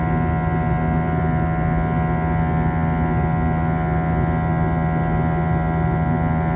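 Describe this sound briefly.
Airbus airliner cabin noise in flight: a steady drone of jet engines and airflow. It carries several steady tones, a low hum being the loudest.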